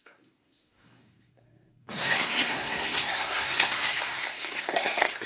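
Water rushing through a small homemade model toilet bowl and splashing into a bathtub: a flush that starts suddenly about one and a half seconds in, runs for about three seconds, then tails off.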